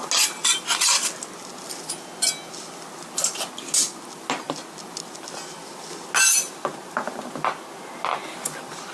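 Kitchen knife knocking and scraping on a plastic cutting board, mixed with clinks from a plate and a stainless-steel strainer being handled. The sounds come as scattered separate knocks rather than a steady chopping rhythm, with two longer, louder scrapes, one past the middle and one near the end.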